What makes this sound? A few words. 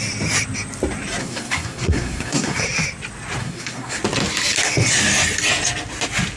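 handling noise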